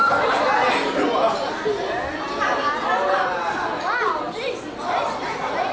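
Several people talking and chattering in a large hall.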